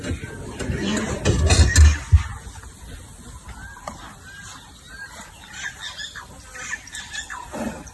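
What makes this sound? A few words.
bird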